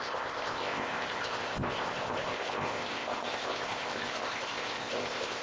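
Small creek trickling over rocks in a steady hiss of water, broken by a few light knocks, the loudest about one and a half seconds in.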